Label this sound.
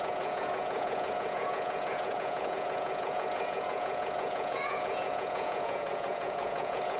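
sewing machine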